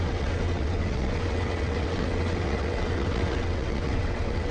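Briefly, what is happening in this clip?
All-terrain vehicle's engine running steadily: a continuous deep drone with a steady, higher hum above it.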